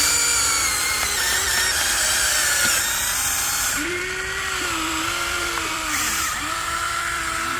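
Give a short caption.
Small electric motors of a Huina radio-controlled toy excavator whirring in a high whine as the boom, arm and bucket are worked. The whine starts and stops repeatedly and steps up and down in pitch as different functions are run.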